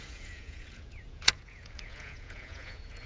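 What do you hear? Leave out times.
Baitcasting reel in use.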